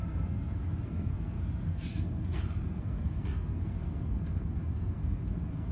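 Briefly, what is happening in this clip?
Steady low rumble of cabin noise aboard an Airbus A380-800 on approach, engines and airflow over the wing with flaps extended.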